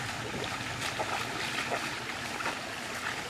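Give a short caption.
Shallow stream water splashing and rushing as a person wades through it, a steady noisy wash with many small splashes.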